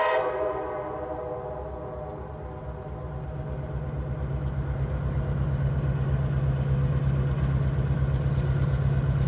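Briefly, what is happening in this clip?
Diesel locomotive engine running steadily.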